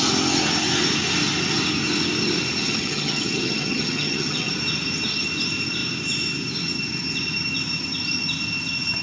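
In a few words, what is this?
engine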